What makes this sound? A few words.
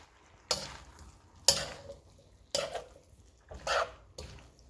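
spatula and wok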